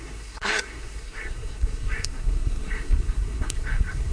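Egyptian geese calling: a series of short honks, roughly one a second, the loudest coming just under a second in.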